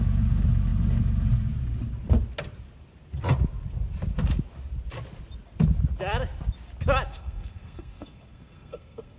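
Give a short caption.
Jeep engine running as the vehicle drives off towing a pumpkin on a rope over snow.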